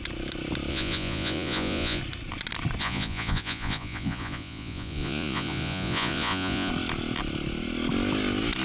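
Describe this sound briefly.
Yamaha dirt bike engine under hard riding, its pitch rising and falling as the throttle is worked, with sharp knocks and clatter from the bike over rough ground.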